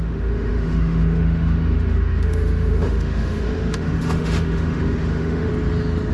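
A motor running steadily: a constant engine hum over low rumble, with a few light clicks and rattles around three to four and a half seconds in.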